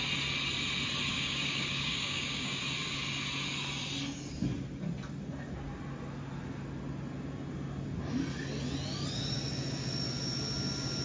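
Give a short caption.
1999 Haas VF-2 CNC vertical mill running a cut in metal.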